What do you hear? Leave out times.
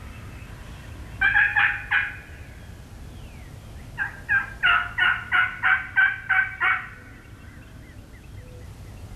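Turkey call worked by a hunter to imitate a hen turkey: a short group of yelps.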